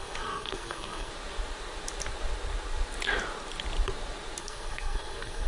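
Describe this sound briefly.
Sparse, irregular clicks of a computer mouse and keyboard, over a faint low hum.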